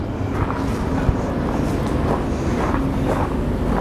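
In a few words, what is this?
air blow gun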